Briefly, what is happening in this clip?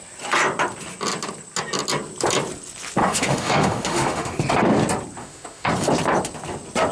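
Corrugated tin sheets being lifted, flipped and dropped: an irregular run of metallic clanks, knocks and scrapes.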